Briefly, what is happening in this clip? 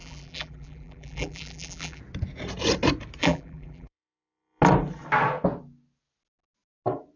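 Charred wooden skateboard deck handled by gloved hands: irregular rubbing and knocking of the burnt wood against a wooden workbench.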